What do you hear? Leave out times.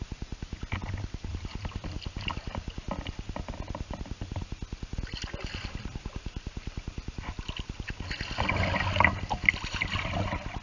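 Water lapping and rippling against the hull of a Jackson Mega Rocker whitewater kayak as it is paddled down a shallow river, with a fast, even flutter throughout.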